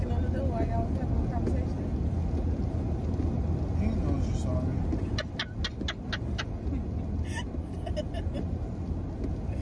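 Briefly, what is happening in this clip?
Steady low rumble of road and engine noise inside a car's cabin while it is being driven.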